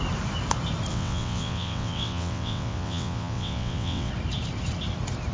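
Ducklings peeping: faint, short high peeps repeating a few times a second, over a low steady rumble.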